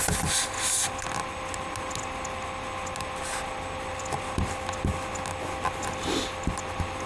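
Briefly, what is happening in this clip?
Handling noises.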